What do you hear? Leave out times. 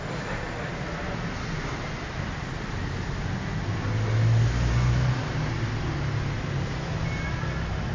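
Busy city road traffic: a steady mix of cars, buses and motorcycles.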